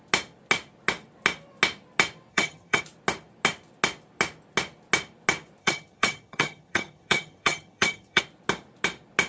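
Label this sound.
hammer on anvil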